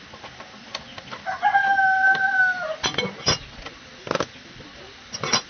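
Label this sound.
rooster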